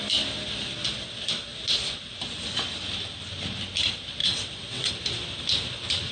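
A metal spoon scraping and clinking against a stainless steel mixing bowl as crumbly flour-and-oil pastry dough is stirred, in irregular sharp clicks about one to two a second.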